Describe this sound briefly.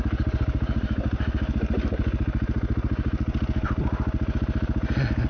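Dirt bike engine idling steadily, a fast, even pulse with no revving.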